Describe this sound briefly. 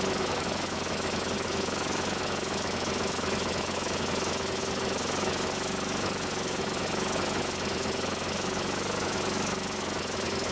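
Craftsman lawnmower's Tecumseh engine running steadily at a constant speed, its carburetor freshly cleaned out.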